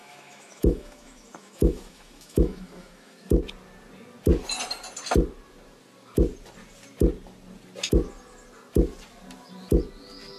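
About a dozen short, sharp knocks at a steady pace of roughly one a second, with a short hiss about four and a half seconds in.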